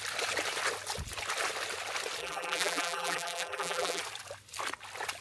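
Muddy water in a metal basin sloshing and splashing as a hand churns and scrubs a toy revolver under the surface. The churning is steady for about four and a half seconds, then gives way to a few separate splashes near the end.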